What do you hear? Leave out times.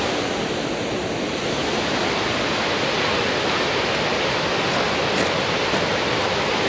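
Water pouring over a concrete dam spillway into the river below: a steady rushing noise.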